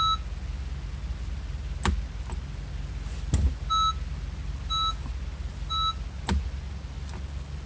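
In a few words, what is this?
car warning chime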